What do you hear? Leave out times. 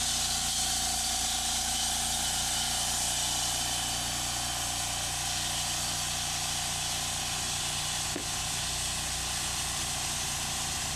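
Portable band sawmill running: its engine holds a steady note while the band blade saws along a squared timber beam.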